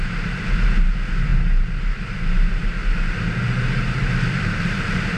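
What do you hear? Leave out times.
A vehicle's engine running steadily as it drives at speed over a snow-covered track.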